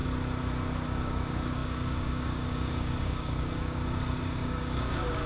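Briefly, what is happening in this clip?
A small engine running steadily at constant speed, with an even hum.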